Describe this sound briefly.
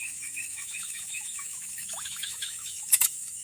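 Waterside wildlife chorus: a steady high-pitched insect drone with repeated bursts of trilling calls from insects or frogs. Several short, sharp clicks stand out.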